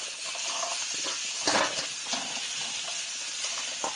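Diced zucchini tumbling from a metal bowl into a hot stainless frying pan, the cubes knocking and clattering onto the metal over a steady sizzle of sautéing seasoning, with a louder rush about two seconds in as a large batch drops.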